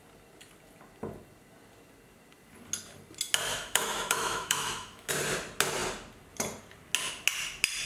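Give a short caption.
Hard, sharp knocks struck in quick runs: a few single blows.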